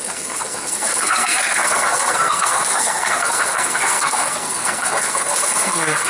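A flock of caged native Bangladeshi (deshi) hens clucking together in a dense, irregular chatter.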